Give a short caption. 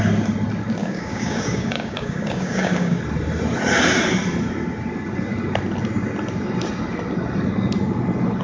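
Car driving on a country road, heard from inside the cabin: steady engine hum and tyre and road noise.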